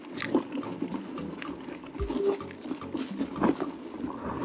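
Cube Stereo full-suspension electric mountain bike rolling downhill over a rough track: tyres crunching and the bike rattling in irregular clicks and knocks, with a brief squeak about halfway through.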